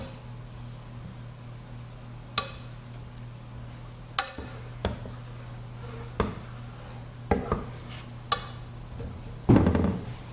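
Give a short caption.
Wooden spatula stirring raisins in pineapple juice in a nonstick skillet, knocking and scraping against the pan now and then.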